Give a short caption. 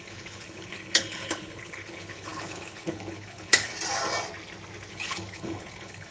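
A cooking spoon stirring chicken and potato curry in a metal kadai, with irregular clinks and scrapes of the spoon against the pan over a steady low frying hiss.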